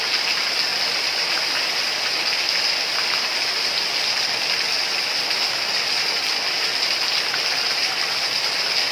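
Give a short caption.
Rain falling steadily, an even, unbroken wash of sound with no pauses or single drops standing out.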